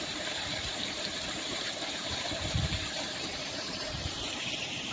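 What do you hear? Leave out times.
Rainwater running steadily.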